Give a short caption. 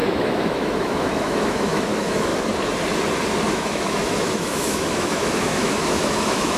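Fast-flowing river water rushing over rocks and rapids: a loud, steady noise of water.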